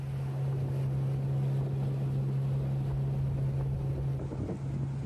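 Outboard motor of a small aluminium fishing boat running steadily at cruising speed, a constant low hum, with wind on the microphone and water rushing past the hull.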